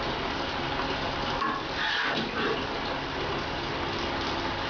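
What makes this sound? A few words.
wok stirring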